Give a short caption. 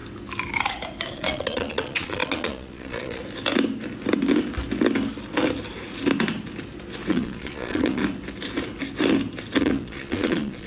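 A person biting and chewing hard clear ice.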